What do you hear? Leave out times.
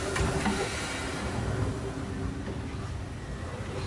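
Coal-fired steam locomotive (Dollywood Express Engine 70) standing under steam.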